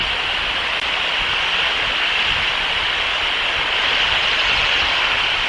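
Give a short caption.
Bald eagles at the nest: faint, short high chirps scattered over a steady background hiss.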